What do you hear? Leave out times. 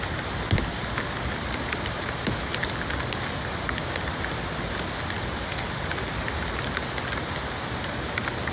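Steady patter of rain, with scattered sharp drips and a few louder drops striking something close by.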